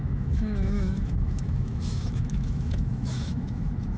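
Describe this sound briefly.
Inside a moving car: steady low road and engine rumble.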